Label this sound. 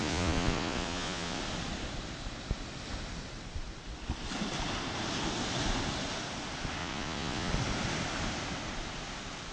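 ocean waves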